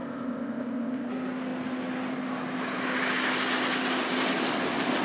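Formation of nine BAE Hawk jet trainers flying over, the rush of their jet engines swelling and growing louder from about halfway through.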